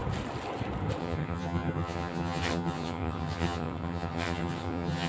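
Uneven low rumbling buffeting on a phone microphone, like wind noise, with a few faint crackles of plastic packaging being handled.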